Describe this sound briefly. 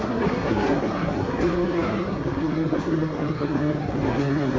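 Soviet-era E-series Moscow metro train pulling in and slowing: its wheels click over the rail joints, the clicks coming further apart, under a low motor whine that falls in pitch.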